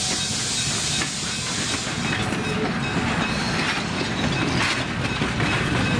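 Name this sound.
train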